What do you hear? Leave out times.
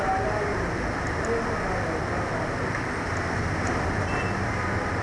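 Steady background noise.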